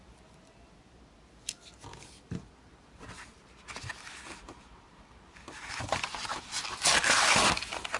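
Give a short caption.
Matchbox diecast car's cardboard blister card and clear plastic bubble being torn open by hand, crackling and ripping in a long run of bursts. A few light clicks come first.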